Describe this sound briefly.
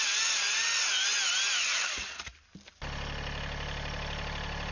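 A chainsaw on a log mill running at a steady low speed, its note shifting a few times.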